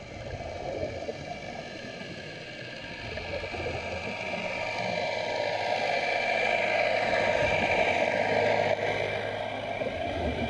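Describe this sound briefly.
Motorboat engine and propeller heard underwater as the boat passes over the divers.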